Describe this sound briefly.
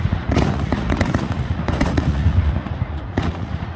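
Aerial fireworks display.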